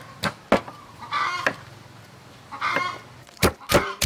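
Wooden pestle pounding chili and garlic in a mortar: sharp thuds, a few in the first two seconds, then a quicker run near the end after a pause. Chickens call twice in the background during the pause.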